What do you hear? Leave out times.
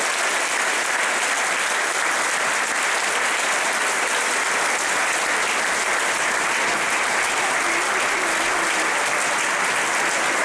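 Large audience applauding, steady clapping throughout.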